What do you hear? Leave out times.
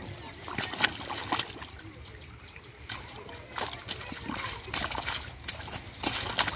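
Irregular splashing and slapping in shallow muddy water as a large catfish thrashes while being held by hand.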